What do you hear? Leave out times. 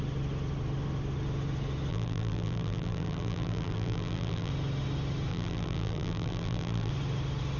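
Helicopter engine and rotors heard from inside the cabin, a steady low drone as it lifts off and climbs.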